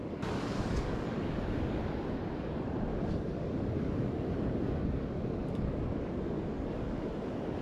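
Surf washing in over the sand and reef at the water's edge, mixed with wind on the microphone; the rushing swells sharply about half a second in and then holds steady.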